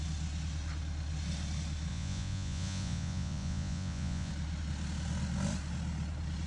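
Off-road 4x4's engine running steadily while driving the trail, with a single short knock about five and a half seconds in.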